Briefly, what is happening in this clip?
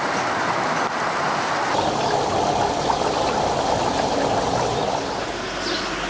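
Steady rushing of running water.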